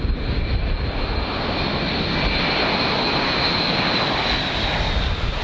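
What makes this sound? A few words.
turboprop aircraft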